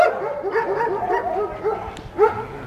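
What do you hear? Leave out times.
Several dogs barking and yelping in short, repeated calls.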